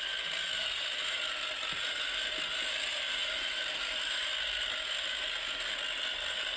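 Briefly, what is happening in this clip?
Electric motor and gearbox of a homemade 1/10-scale RC Jeep Rubicon crawler whining steadily as it drives over dirt and gravel, the pitch wavering up and down with the throttle.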